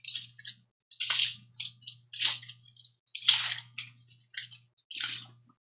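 Foil trading-card pack wrappers crinkling and tearing as packs are ripped open by hand, in a series of short bursts that stop about five and a half seconds in.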